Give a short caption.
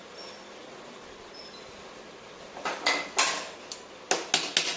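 Metal gearbox parts of a motorcycle engine, shift forks and their pin, clicking and clinking against each other as they are handled and fitted.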